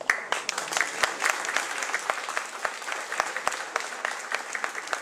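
Audience applauding, breaking out suddenly at the start, with sharp single claps close to the microphone standing out from the crowd's clapping.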